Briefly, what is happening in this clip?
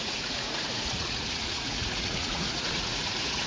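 Steady hiss of rain and running floodwater.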